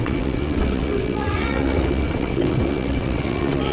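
Inclined moving walkway running with a steady low rumble, with a few light clicks and faint voices in the background.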